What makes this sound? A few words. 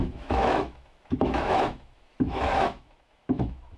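sanding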